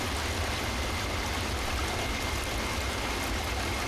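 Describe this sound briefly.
Waterfall cascading: a steady, unbroken rush of falling water, with a faint thin high tone above it.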